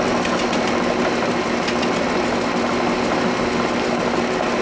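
Film projector running: a steady mechanical hum with faint ticking from its mechanism.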